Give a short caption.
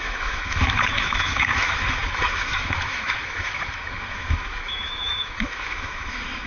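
Fast river water rushing and splashing close around a camera held at the water's surface.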